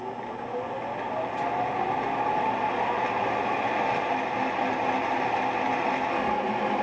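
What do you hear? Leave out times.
Milling machine switched on with a sudden clunk. Its spindle motor spins up.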